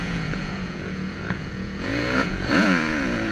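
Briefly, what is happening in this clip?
Honda CRF250R dirt bike's single-cylinder four-stroke engine being ridden hard, revving up and dropping back again and again as it goes through the gears.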